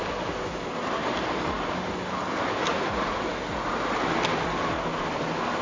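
Concept2 air rowing machines' fan flywheels whooshing in a surge with each hard stroke, about every second and a half, at full effort in a 2000 m test row. A couple of light clicks come in the middle.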